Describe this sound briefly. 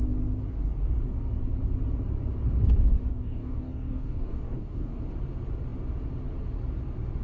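A car driving on a motorway: a steady low road and tyre rumble with a faint hum.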